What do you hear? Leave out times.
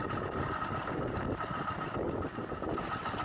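Single-cylinder diesel engine of a two-wheel walking tractor running steadily under load with a rapid, even beat while its rotary tiller works through wet paddy mud.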